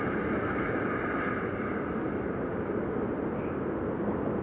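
Jet airliner's engines running at a distance, a steady rushing noise with a whine that is strongest at first and eases after a second or two.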